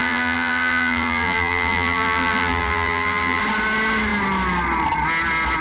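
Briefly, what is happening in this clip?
60 cc two-stroke kart engine at full racing revs, heard onboard.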